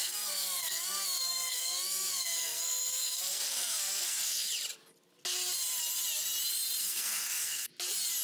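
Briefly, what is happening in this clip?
Handheld circular saw ripping a long wooden board lengthwise, the motor's pitch wavering as the blade works under load through the cut.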